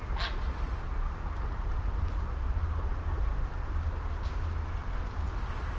river Savinja, Celje, Slovenia - autumn evening
bats, dry leaves, plane trees, walkers, grey heron, water flow ...